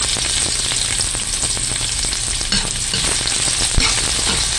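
Chopped garlic and onion frying in a metal wok, crackling and sizzling, while a metal spatula stirs them. Two sharp knocks of the spatula against the pan come about three and four seconds in.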